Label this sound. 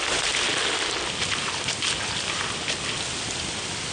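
frying onions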